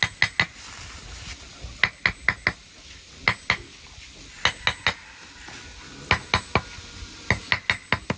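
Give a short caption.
Hammer tapping concrete blocks down into their mortar bed.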